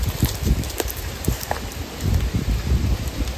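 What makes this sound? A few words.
wind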